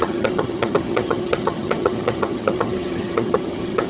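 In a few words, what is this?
mechanism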